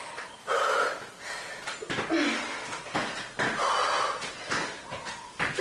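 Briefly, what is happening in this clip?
A woman breathing hard during high-intensity exercise.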